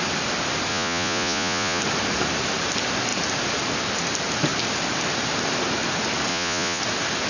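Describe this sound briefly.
Steady rain falling on a wet concrete driveway and puddles, a constant hiss with many small drop ticks scattered through it.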